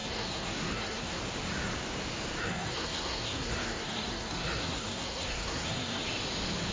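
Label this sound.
cicada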